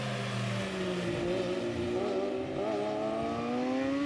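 Two sport motorcycles on a racetrack, their engines falling in pitch as they slow into a corner, then rising steadily as they accelerate out of it.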